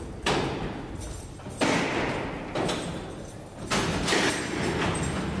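Several heavy slam-like hits, about one every one to two seconds, each trailing off into a long noisy wash: dramatic percussion from the soundtrack.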